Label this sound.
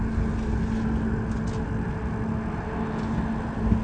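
boat motor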